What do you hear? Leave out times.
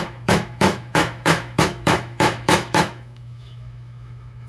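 Plastic-faced mallet striking the old oil-pump drive gear to knock a Porsche 944 oil pump out of its housing.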